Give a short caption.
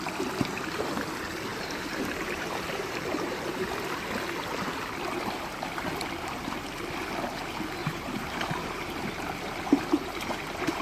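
A small shallow creek trickling and flowing steadily.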